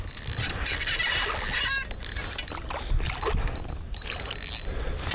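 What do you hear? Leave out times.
A hooked bass splashing and thrashing at the water's surface beside a kayak.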